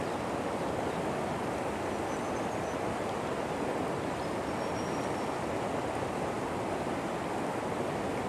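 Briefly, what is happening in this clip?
Shallow river rapids rushing steadily over a rocky bed, a loud, even wash of water.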